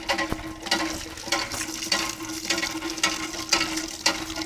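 Water from an iron hand pump splashing onto hands and the concrete basin in spurts, about two a second, as the pump is worked. A faint steady hum runs underneath.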